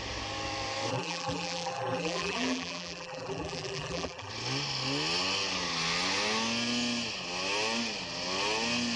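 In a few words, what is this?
snowmobile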